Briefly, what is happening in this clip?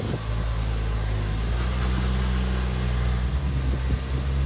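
Car engine running as the car drives, heard from inside the cabin.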